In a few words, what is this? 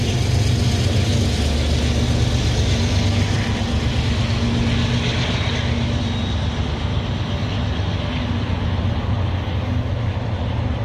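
freight train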